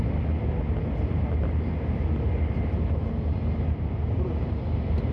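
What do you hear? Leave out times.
Nozomi Shinkansen bullet train running at speed, heard inside the passenger cabin: a steady, even low rumble with a faint steady high whine.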